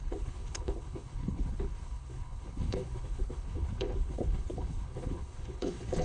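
Light knocks and taps of gear being handled on a plastic kayak as a fishing rod is lowered and set into its holder, over a steady low wind rumble on the microphone. The taps grow busier and louder near the end.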